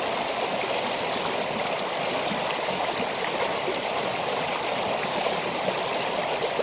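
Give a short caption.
Shallow stream flowing over rocks: a steady, even babble of running water.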